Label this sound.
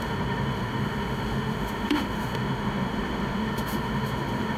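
marker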